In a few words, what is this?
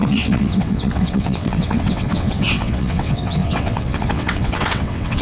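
battle rope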